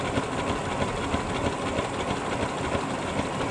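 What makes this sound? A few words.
noise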